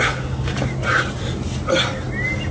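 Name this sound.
breathing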